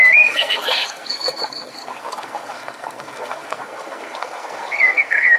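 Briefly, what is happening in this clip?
Birds calling over the steady rush of running water.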